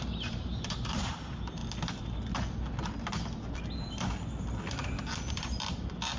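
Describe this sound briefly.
Irregular sharp clicks and taps from hand work against vinyl siding.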